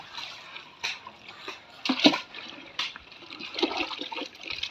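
Water splashing and sloshing in a metal pot of live fish as hands reach in and grab them, in irregular bursts with the loudest splash about two seconds in.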